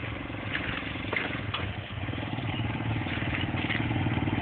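Motorcycle engine running with a rapid, even pulse, faint at first and growing steadily louder from about halfway through.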